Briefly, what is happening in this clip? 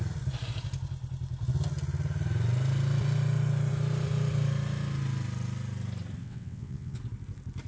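Polaris RZR XP 1000 side-by-side's parallel-twin engine running under load while it pushes snow with a front plow, swelling and easing with the throttle several times.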